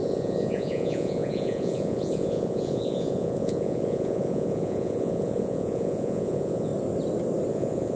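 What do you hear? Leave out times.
Steady outdoor background noise, a low even rumble.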